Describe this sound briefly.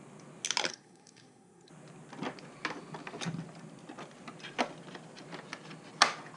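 Handling sounds of small plastic RC parts being worked by hand.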